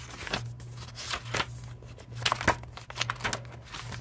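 Paper planner inserts being handled and leafed through: scattered rustles and light taps, with a few sharper ticks a little past halfway, over a faint steady low hum.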